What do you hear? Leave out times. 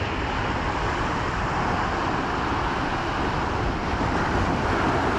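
Ocean surf breaking and washing over coastal rocks, rising and falling in slow surges.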